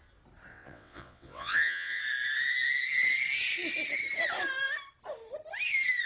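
A young child's high-pitched scream, held for about three seconds, followed near the end by a shorter wailing cry that rises and falls.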